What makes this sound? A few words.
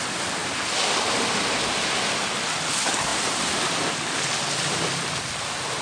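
surf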